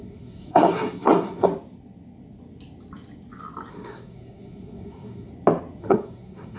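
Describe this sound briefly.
Ceramic and glass gongfu teaware (gaiwan, lid, glass pitcher and cups) clinking and knocking as the pieces are handled and set down on a tabletop, in a dozen or so separate sharp clinks.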